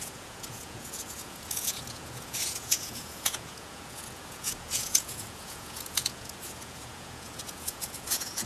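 Twisted steel wool scratching against the brass liners of a pocket knife as it is run back and forth through the blade groove, scouring out gunk, in short irregular rasps.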